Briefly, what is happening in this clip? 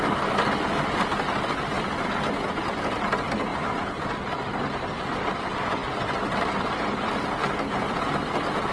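Steady rain mixed with city street traffic, with vehicle engines idling, an even wash of noise with no single event standing out.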